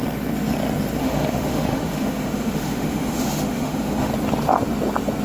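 Bulldog puppy breathing with a steady, low rumbling snuffle as it mouths and licks at its paws and the fabric, with one brief louder sound about four and a half seconds in.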